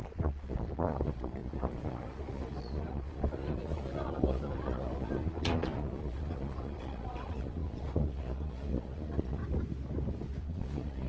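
Wind buffeting the microphone on a moving sailboat, gusting unevenly over a steady low rumble, with one sharp click about halfway through.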